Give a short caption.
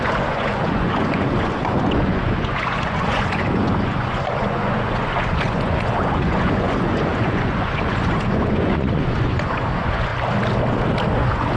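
Sea kayak under way: water splashing and dripping from the paddle and lapping at the hull, with small scattered splashes over a steady rush of wind on the microphone.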